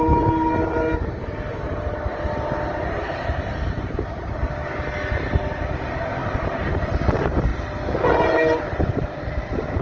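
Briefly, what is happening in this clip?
Indian Railways goods train locomotive sounding its horn in the distance.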